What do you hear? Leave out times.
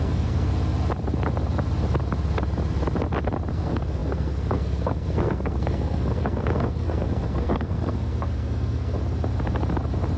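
Harley-Davidson touring motorcycle's V-twin engine running steadily at cruising speed, heard from the rider's seat. Wind buffets the microphone throughout.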